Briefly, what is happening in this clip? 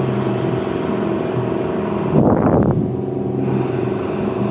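Small airbrush compressor's motor running steadily.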